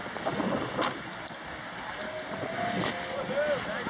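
Wind rushing over the microphone, with faint distant voices near the end and a couple of sharp clicks in the first half.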